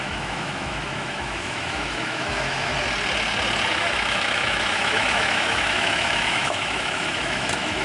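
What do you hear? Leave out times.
SUV engine revving hard under load while being driven through deep mud.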